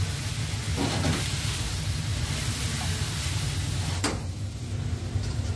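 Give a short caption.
Pork and coral mushrooms sizzling as they are stir-fried in a large metal wok, a metal ladle scraping and knocking against the pan.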